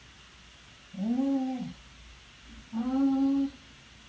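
Basset hound whining in two drawn-out moans: the first rises and then falls in pitch, the second is held at a steady pitch.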